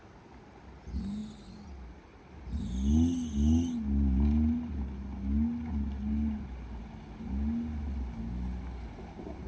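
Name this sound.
car engine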